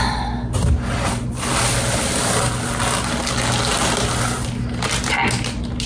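Packaging rustling and crinkling as a wax melt is picked out of the box, with a few light clicks, for about four seconds.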